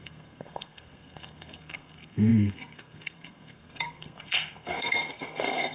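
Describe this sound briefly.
Someone eating ramen from a ceramic bowl.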